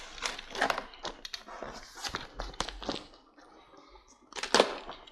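Utility knife cutting through packing tape and cardboard on a box, a run of scratchy scrapes and sharp clicks. About three quarters of the way through comes a louder sharp knock as the cardboard flap is pulled open.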